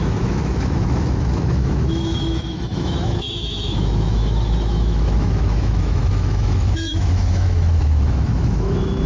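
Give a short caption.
Steady traffic and engine noise heard from a scooter riding through city streets, with vehicle horns tooting briefly several times.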